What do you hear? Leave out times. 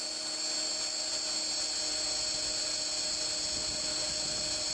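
Align T-Rex 550E electric RC helicopter's brushless motor and rotors, heard from a camera mounted on the helicopter.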